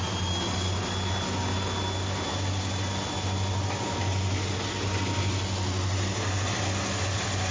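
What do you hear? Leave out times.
Diesel freight locomotives and their wagons rolling past: a steady low engine rumble with a thin high whine of wheels on rail above it.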